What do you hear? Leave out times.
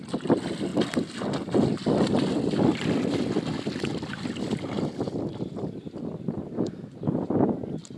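Water splashing and sloshing around legs wading through a shallow river, with wind buffeting the microphone in uneven gusts.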